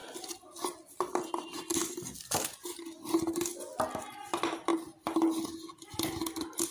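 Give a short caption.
Cosco Aero 700 nylon shuttlecocks and their packaging being handled: a run of crinkling rustles and light plastic clicks as the shuttles come out and are set down one by one.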